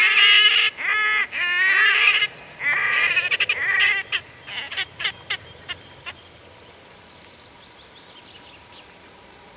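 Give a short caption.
A pair of red-necked grebes calling in courtship.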